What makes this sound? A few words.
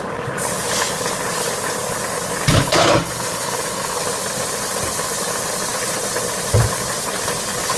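cooking pot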